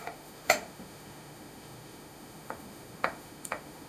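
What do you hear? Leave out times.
A knife cutting a slice of chocolate tart on a glass plate.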